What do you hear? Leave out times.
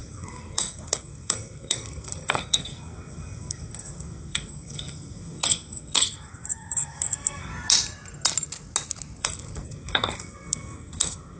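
Metal pestle pounding broken terracotta clay-pot pieces in a small hand-held stone mortar, crushing them into red powder.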